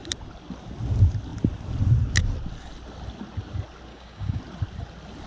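Small stream's water running steadily, with two sharp clicks (the louder one about two and a half seconds in) and a low rumble between about one and two and a half seconds in.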